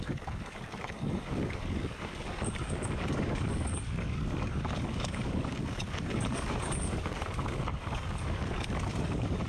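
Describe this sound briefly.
Wind buffeting the helmet or chest camera's microphone over the rumble of a mountain bike rolling fast down a rocky dirt trail, with tyres crunching over stones and the bike rattling over bumps.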